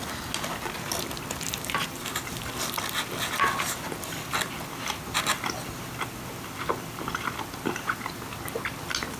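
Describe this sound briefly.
A person chewing a mouthful of barbecued pork rib close to a phone microphone: faint.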